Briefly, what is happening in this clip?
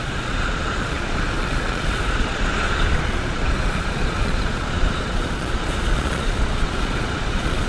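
Wind buffeting the microphone of a head-mounted action camera, with small waves washing onto the sand.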